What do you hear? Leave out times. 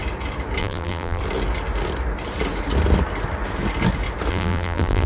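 Handling noise of wiring and plastic trim at a truck's A-pillar: scattered small clicks, ticks and rustles as the wire is pushed and tucked into place.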